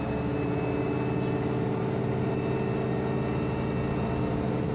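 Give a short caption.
Alexander Dennis Enviro 200 single-deck bus heard from inside the passenger cabin, its diesel engine and transmission running hard at speed with a steady whine of several held tones over a heavy rumble.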